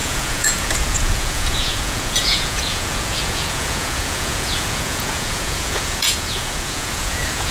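Outdoor ambience of a meal: a steady low wind rumble on the microphone with faint, scattered bird chirps, and one sharp clink of cutlery on a dish about five and a half seconds in.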